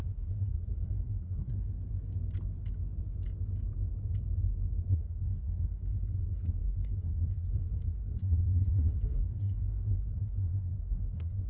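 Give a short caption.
Car driving, heard from inside the cabin: a steady low rumble of road and engine noise, with scattered small clicks and knocks along the way.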